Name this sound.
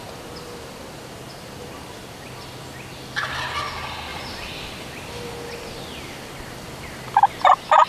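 wild turkey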